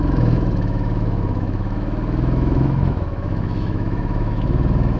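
Royal Enfield Bullet's single-cylinder engine running as the motorcycle rides along, its note dipping a little about two and a half seconds in.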